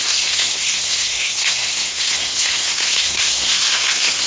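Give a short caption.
A small waterfall of thin streams falling from a sandstone overhang and splashing onto rock below: a steady hiss with a light patter of drops.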